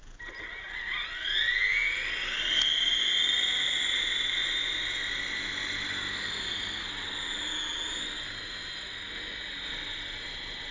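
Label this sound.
RC helicopter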